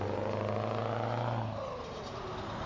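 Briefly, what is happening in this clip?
Scania 164 580 Torpedo's open-piped V8 diesel pulling away hard, its pitch climbing through the gears.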